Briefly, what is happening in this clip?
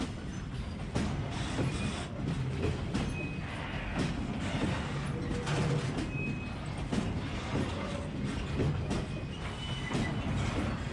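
Freight wagons rolling past: a long train of loaded car-carrier wagons, with steel wheels clattering over rail joints under a steady rumble.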